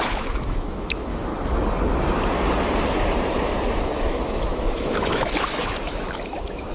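Wind buffeting the microphone over sea water washing around the angler, a steady rushing noise, with a few faint ticks about half a second in and again near the end.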